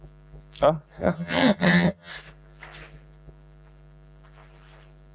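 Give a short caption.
Steady electrical mains hum, a buzz of many even tones.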